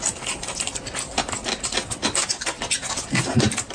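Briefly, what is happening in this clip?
Close-up eating sounds: irregular chewing and lip-smacking, with occasional clinks of dishes and cutlery.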